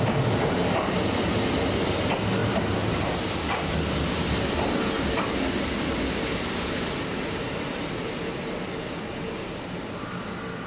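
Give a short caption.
Four-car Kintetsu electric train (1259 and 2410 series units coupled) rolling into the platform, its wheels clicking over rail joints, with a steady whine under the rolling noise as it brakes.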